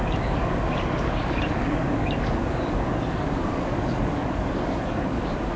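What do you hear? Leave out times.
Boeing 737 MAX jet engines at climb power after takeoff: a steady low rumble that slowly fades as the airliner climbs away, with faint short bird chirps over it.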